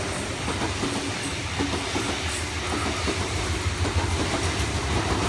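Sydney Trains Tangara double-deck electric train passing through the platform at speed: a steady, loud rumble of wheels on rail with a rhythm of regular clicks.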